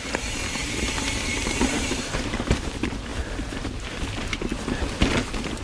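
Mountain bike rolling over rock slabs, the tyres scrubbing on stone and the bike rattling and knocking with many sharp clicks, over steady wind noise on the microphone.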